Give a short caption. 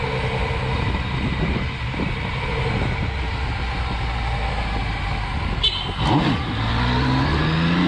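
Yamaha MT-09's inline-three engine heard close up from the tank while riding.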